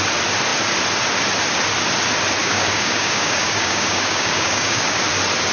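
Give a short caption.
Stream water rushing steadily over a small drop, a constant cascade.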